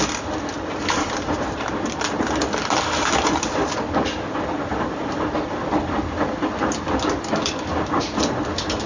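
Baking paper rustling and light taps as hands work puff pastry on a parchment-lined baking tray, over a steady low hum.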